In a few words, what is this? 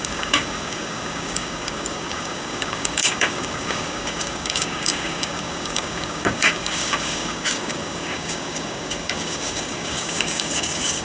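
flex connector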